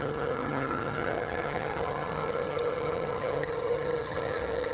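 The stepper motors of a fused-clapton coil-winding machine running, giving a steady whine of several tones, some of which glide in pitch. The whine cuts off suddenly as the machine stops at the very end.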